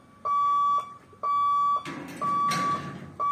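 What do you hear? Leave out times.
Level-crossing warning buzzer sounding as the boom barriers lower.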